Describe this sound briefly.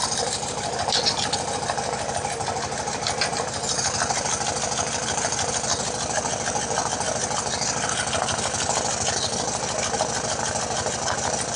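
BMW R90/6 air-cooled flat-twin boxer engine started.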